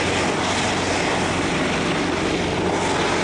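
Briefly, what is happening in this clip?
Boeing 787-10's Rolls-Royce Trent 1000 turbofans running at taxi power, a steady rumble with a faint high whine that holds throughout.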